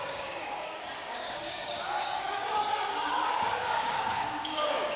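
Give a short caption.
Live gym sound at a basketball game.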